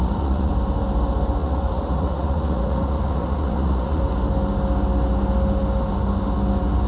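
Low, steady engine drone of a large container ship under way, a deep rumble with several constant hum tones over it.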